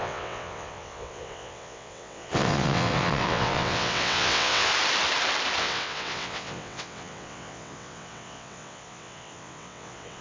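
A 6-inch crackling brocade crown shell bursting with one sharp bang about two and a half seconds in, followed by a few seconds of dense crackling from its stars that fades away, with a single late pop. At the start the crackle of the previous shell is dying away.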